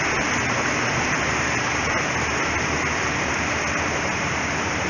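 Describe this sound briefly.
Steady heavy rain falling during a thunderstorm.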